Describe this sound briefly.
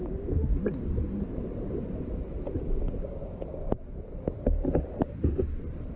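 Muffled low rumble of water picked up by a GoPro submerged in its waterproof housing.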